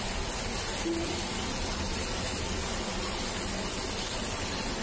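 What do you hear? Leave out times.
Chopped vegetables sizzling steadily as they fry in an iron kadai.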